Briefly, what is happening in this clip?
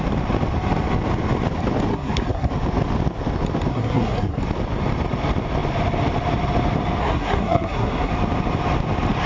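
Motorcycle riding at road speed: a steady rush of wind across the microphone over the engine's running hum.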